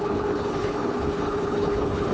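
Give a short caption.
Veneer glue spreader machine running: its drive motor and rollers make a steady mechanical hum with a constant held tone and no breaks.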